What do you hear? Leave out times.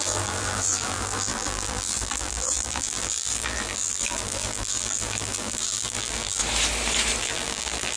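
A cat and a small dog scuffling at play, with light pattering, scratching and rustling and a stream of faint irregular clicks and taps.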